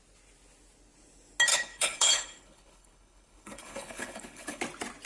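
Three sharp clinks about one and a half to two seconds in, then a wire whisk beating thin pancake batter in a plastic bowl in quick, rhythmic strokes from about three and a half seconds in.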